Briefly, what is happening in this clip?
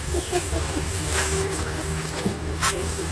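A man groaning and gasping in pain from OC pepper spray in his eyes, while a garden-hose spray nozzle hisses water onto his face to rinse it out.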